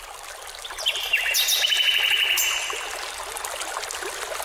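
Nature recording of running water, a steady hiss, with a few short bird chirps and a fast trill about two seconds in.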